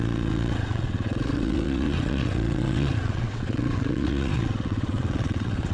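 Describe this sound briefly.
Enduro motorcycle engine running, its revs rising and falling with the throttle.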